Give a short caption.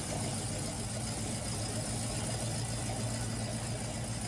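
Pontiac GTO V8 running at a steady idle through its exhaust as the car rolls slowly past.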